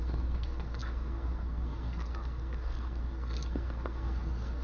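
A person chewing a mouthful of peanut butter and jam sandwich, with scattered soft mouth clicks, over a steady low hum.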